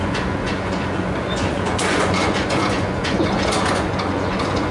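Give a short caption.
Wire rabbit cage being worked at to open it: a scattering of sharp metallic clicks and rattles from the cage door and latch, over a steady low background hum.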